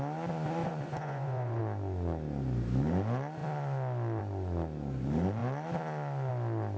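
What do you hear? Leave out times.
Honda Civic FD engine heard through a dual-exit HKS burnt-tip axle-back muffler, revved up and let fall back over and over, its pitch rising and dropping about half a dozen times.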